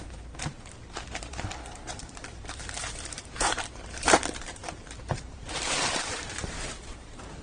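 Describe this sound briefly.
Foil wrappers of Topps baseball card packs crinkling and tearing as the packs are ripped open by hand. It comes in irregular bursts, with a few sharp, louder tears.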